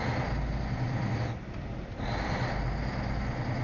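Cummins ISX diesel engine of a Volvo 780 semi truck pulling away from a stop, heard from inside the cab, with a brief dip in the engine sound about halfway through.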